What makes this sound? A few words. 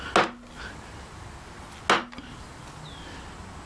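mallet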